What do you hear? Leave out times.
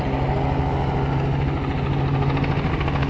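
Robinson R44 helicopter flying low past with a steady drone of rotor and engine.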